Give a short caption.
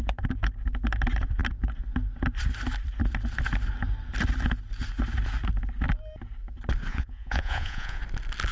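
Rushing wind and powder snow spraying over a pole-mounted GoPro in its housing as the rider descends through deep snow, with many sharp knocks and rumbles from the housing and pole.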